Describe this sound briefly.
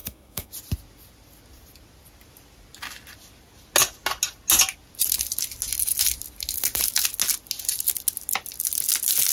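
Chupa Chups lollipop wrappers being torn and crinkled off by hand.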